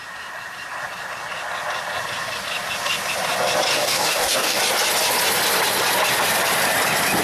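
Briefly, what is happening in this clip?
GWR Manor class 4-6-0 steam locomotive working a train, its rhythmic exhaust beats growing louder as it approaches.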